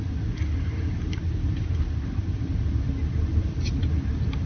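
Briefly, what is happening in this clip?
Steady low rumble of room background noise, with a few faint small clicks of pliers being set against a copper wire peg in a wooden model's mast.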